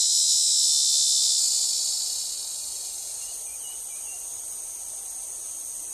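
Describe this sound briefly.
Steady high-pitched insect chorus.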